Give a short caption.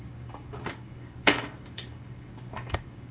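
A handful of short clicks and knocks from objects being handled.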